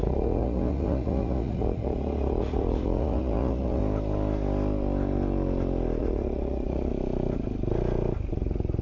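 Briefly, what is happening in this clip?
Motorcycle engine running under load.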